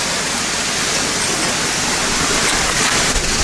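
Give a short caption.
Strong wind buffeting the microphone over choppy, wave-tossed water: a loud, steady rush of noise.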